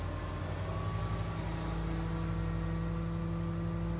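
Powerboat engine running under way, heard from the helm cabin, its pitch stepping up slightly about half a second in as the engine picks up speed.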